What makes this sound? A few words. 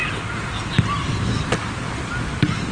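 football kick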